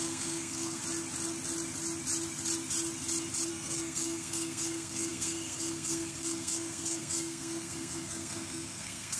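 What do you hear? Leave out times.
Z1390 CO2 laser cutting machine running while it cuts acrylic sheet. A steady machine hum and hiss runs under a pitched whine from the moving cutting head's drive motors, and that whine pulses quickly for a while.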